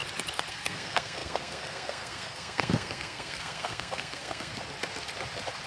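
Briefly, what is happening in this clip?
Close-miked eating: chewing with small wet mouth clicks, and fingers mixing rice and curry on a plate, over a steady hiss.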